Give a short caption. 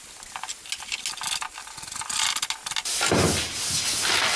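Parts being fitted into a steel car bumper by hand: scattered sharp clicks, light knocks and scraping of metal and plastic parts, with the ratcheting of a socket wrench.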